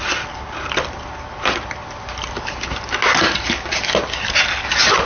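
Kitchen scissors snipping open a kirimochi rice-cake packet: a few sharp, separate snips with light packaging crinkle between them.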